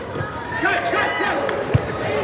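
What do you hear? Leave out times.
A basketball dribbled on a hardwood court, bouncing a few times over steady arena crowd noise with scattered voices.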